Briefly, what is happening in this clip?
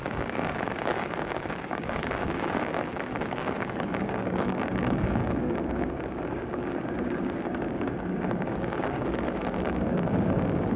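Steady hiss and patter of rain, over the low hum of a Boeing 787 jet airliner's engines at taxi power.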